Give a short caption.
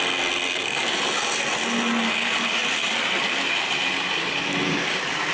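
Tri-ang Hornby OO gauge Hymek diesel model locomotive hauling Freightliner container wagons along the track: a steady whir of its electric motor and wheels on the rails.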